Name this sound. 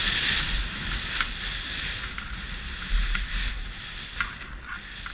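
skis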